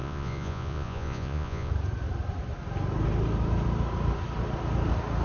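Road traffic rumble with wind on the microphone, a steady low noise that grows a little louder about halfway through.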